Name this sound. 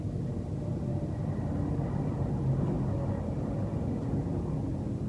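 room noise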